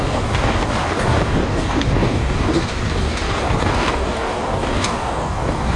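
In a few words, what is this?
wind noise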